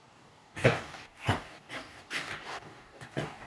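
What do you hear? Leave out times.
Packing a hard-shell suitcase: plastic bags and clothes rustling, with irregular knocks and clicks against the case.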